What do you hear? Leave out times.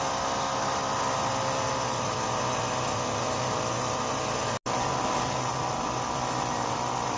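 1967 Ski-Doo Olympique's 250cc single-cylinder two-stroke engine running on the trail.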